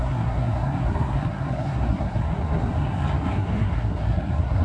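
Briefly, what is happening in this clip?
GE WDG-6G diesel-electric locomotive running after start-up, its big diesel engine making a loud, steady, pulsing hum.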